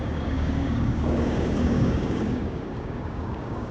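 Steady low rumble of city road traffic. It swells louder between about one and two and a half seconds in as a vehicle passes close by.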